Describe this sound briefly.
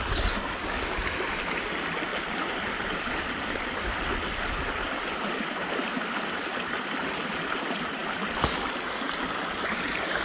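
Small shallow stream running steadily, a continuous flowing-water sound.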